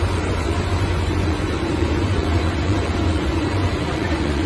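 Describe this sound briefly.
Freshly overhauled diesel fire-pump engine running steadily under test, with a faint steady high whine over the engine note.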